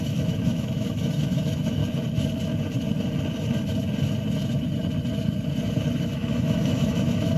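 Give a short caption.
Gas blowtorch burning steadily with a low, even roar, its flame played on the side of an aluminium drink can.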